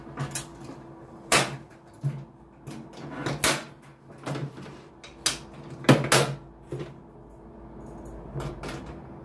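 Sharp knocks and clicks of a diesel heater's sheet-metal casing being handled and fitted back together, a dozen or so irregular strikes with the loudest about one and a half, three and a half and six seconds in.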